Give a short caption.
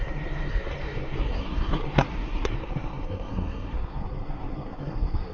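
Road traffic noise with wind rumbling on the microphone while cycling along a road with cars.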